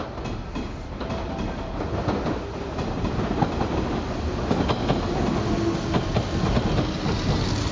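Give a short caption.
Hanshin Railway electric train running in alongside the platform.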